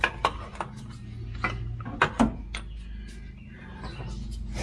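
Clutch jack and truck clutch assembly being handled and repositioned, giving a series of sharp clicks and knocks, the loudest about a quarter second in and a little after two seconds, over a steady low hum.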